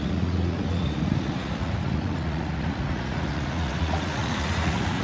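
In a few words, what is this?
jet airliner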